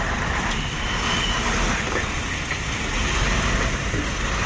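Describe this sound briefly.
Diesel engines of a Hyundai tracked excavator and a dump truck running steadily at a dig, with a few short knocks as the bucket works and loads mud into the truck bed.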